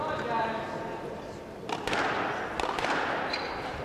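Squash ball struck by racket and hitting the court walls: a handful of sharp knocks starting about halfway through as a rally gets under way, over faint voices in the hall.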